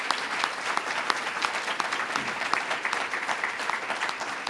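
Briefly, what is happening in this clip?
Audience applauding, with the man at the lectern clapping along.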